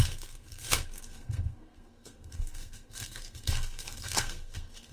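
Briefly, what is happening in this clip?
Foil trading-card pack wrappers being torn open and crinkled by hand, in a run of irregular crackling rustles.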